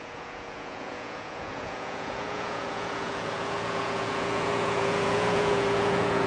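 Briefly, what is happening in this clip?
Nissan Patrol's TB48 4.8-litre straight-six petrol engine pulling the SUV through deep snow, growing steadily louder as it comes closer, a steady engine whine over the hiss of tyres churning snow.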